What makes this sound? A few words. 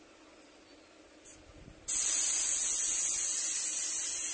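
airbrush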